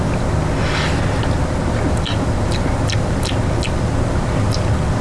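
Spoon stirring a thick stew in a pot, clinking and scraping against the pot now and then. One sharper clink comes a little past two seconds in, followed by several lighter ticks, over a low steady hum.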